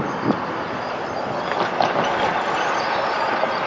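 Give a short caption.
Freight train tank cars rolling on the rails.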